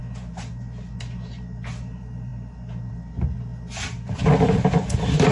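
Kitchen handling noises over a steady low hum: a few light clicks and a knock, then about a second and a half of loud rustling and crinkling, as of paper towel or a plastic bottle being handled.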